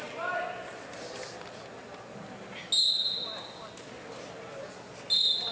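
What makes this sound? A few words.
whistle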